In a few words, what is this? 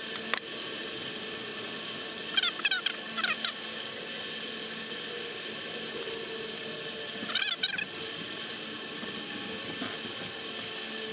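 wiping squeak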